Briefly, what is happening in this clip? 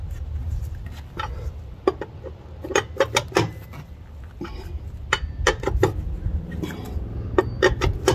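Scattered metallic clinks and clicks of steel lug nuts being threaded onto a tractor's rear wheel studs and snugged with a long-handled lug wrench.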